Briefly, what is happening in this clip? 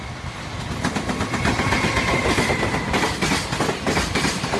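A container freight train hauled by a JR Freight EF210 electric locomotive passes close by.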